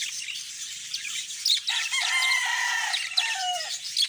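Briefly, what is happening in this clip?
A budgerigar flock chattering and warbling non-stop.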